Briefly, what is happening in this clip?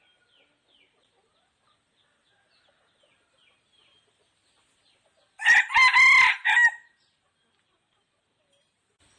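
A decoy red junglefowl rooster crowing.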